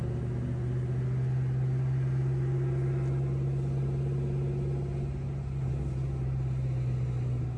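Supercharged, iron-block V8 of a 2003–04 Ford Mustang SVT Cobra ('Terminator') running steadily while cruising in gear, heard from inside the cabin as an even, low engine drone with little change in pitch.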